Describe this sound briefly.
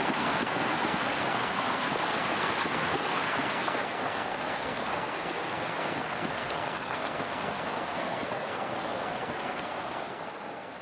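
Yosemite Creek running as a slurry of frazil ice and water, a steady rushing noise.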